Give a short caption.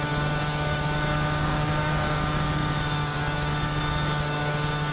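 Electric motor and pusher propeller of an FX-61 Phantom flying wing, heard through its onboard camera: a steady buzzing whine over rushing wind.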